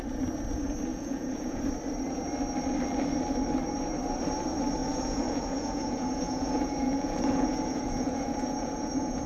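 Electric unicycle's hub motor whining steadily under load while climbing a steep concrete lane, with wind rumble on the microphone.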